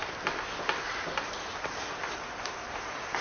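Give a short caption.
Whiteboard eraser rubbing across the board in repeated short wiping strokes, wiping off marker writing.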